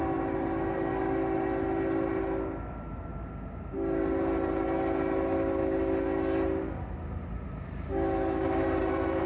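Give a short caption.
CSX GE ES44AH diesel locomotive approaching a grade crossing: a low rumble builds.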